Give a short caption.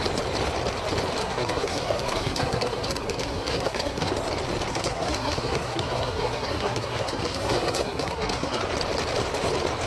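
LEGO train's motor and plastic wheels running along plastic LEGO track, heard up close from on board: a steady rattling whir with many fine clicks.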